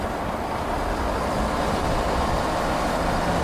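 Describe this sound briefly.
A car driving on studless winter tyres over packed snow and ice, heard from inside the car: a steady low rumble of tyres and engine.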